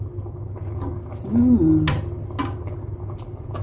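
Metal spoon clinking and scraping against a stainless steel pot while stirring fish simmering in coconut milk, about half a dozen sharp clinks. A short hummed voice sound just before the loudest clinks, over a low steady hum.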